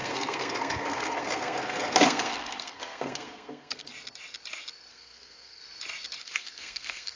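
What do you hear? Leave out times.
A plastic crate rolls along a metal gravity roller conveyor.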